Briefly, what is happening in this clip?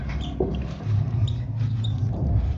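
Whiteboard marker squeaking and scratching across the board as words are written, in a run of short faint strokes.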